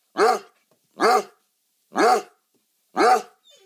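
Basset hound barking: four loud barks evenly spaced about a second apart, each rising and then falling in pitch. A brief faint falling whine follows near the end.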